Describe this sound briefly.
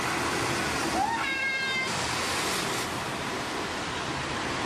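Road traffic on a wet street.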